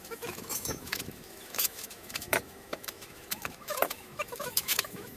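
Irregular metallic clicks and clinks of tools and parts at a hand tractor's wheel hub as the wheel is worked off.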